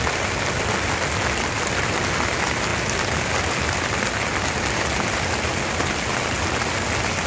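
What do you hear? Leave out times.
Heavy rain falling steadily on a tent.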